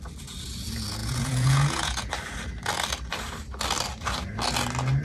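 Scissors cutting a glossy magazine page: a quiet run of crisp snips, several a second, from about two seconds in. A short low hum sounds twice, near the start and near the end.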